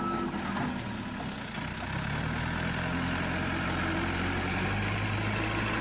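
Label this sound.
backhoe loader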